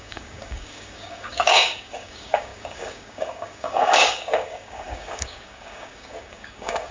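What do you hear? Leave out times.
A green plastic toy knocking and scraping on a floor as a French Bulldog puppy noses and paws at it. The knocks are irregular.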